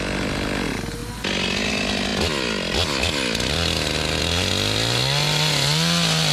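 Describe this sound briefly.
Stihl two-stroke chainsaw cutting into the trunk of a big poplar, held at high revs. The engine pitch drops and climbs back up several times as the throttle is eased and opened again.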